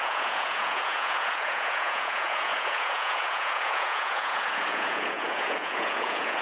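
Sea waves washing steadily against shore rocks, an even rushing hiss without distinct breaks.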